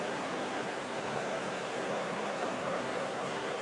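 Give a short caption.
Small mountain waterfall and stream splashing over rocks.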